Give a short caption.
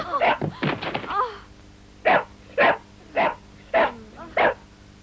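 A dog's wavering, yelping cries.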